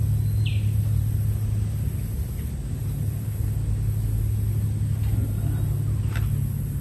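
A steady low hum, with one short falling bird chirp about half a second in and a faint click near the end.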